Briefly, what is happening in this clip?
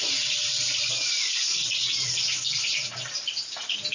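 Cassava slices deep-frying in a wok of hot oil: a steady sizzle.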